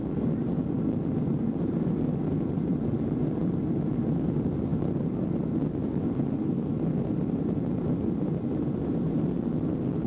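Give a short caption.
Boeing 737-700's CFM56-7B engines at takeoff thrust, heard inside the cabin.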